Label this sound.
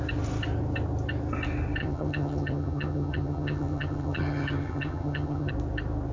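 car indicator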